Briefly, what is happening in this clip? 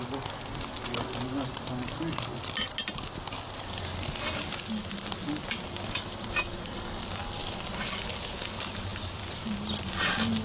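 Meat shashlik skewers sizzling over charcoal, fat crackling on the embers.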